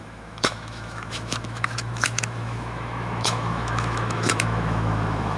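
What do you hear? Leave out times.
Nerf Elite 2.0 Duo spring-powered dart blasters fired one shot after another, each a sharp snap, with a few lighter clicks between.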